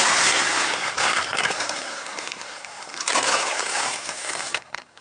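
A plastic tarp being unfolded and handled, crinkling and rustling in irregular bursts, with a sharper rustle a little past three seconds in.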